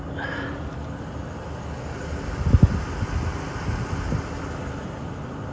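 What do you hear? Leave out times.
A motor running steadily in the background, a low hum with a faint steady tone.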